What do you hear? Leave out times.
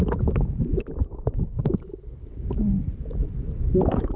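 Muffled underwater sound from a camera held in the sea: a low rumble with irregular clicks and crackles of water and handling against the housing.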